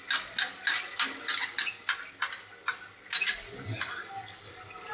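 Spoon knocking in a steady run of sharp taps, about three a second, as tomato paste is scraped and shaken out of its container into an aluminium pressure cooker. The taps stop about three and a half seconds in.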